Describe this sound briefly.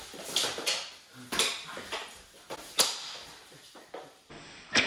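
Mini hockey sticks clacking and knocking against the ball and a hard floor in quick, irregular strikes, with bodies bumping and thudding as two players scramble on their knees.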